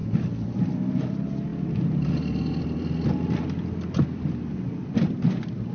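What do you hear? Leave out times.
Car engine and road noise heard from inside the cabin while driving.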